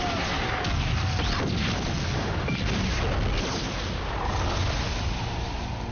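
A large explosion: a deep blast that carries on for several seconds and eases off near the end.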